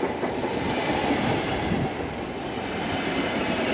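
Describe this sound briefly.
SBB electric locomotive and InterCity coaches running along the station platform. A slowly falling whine comes first.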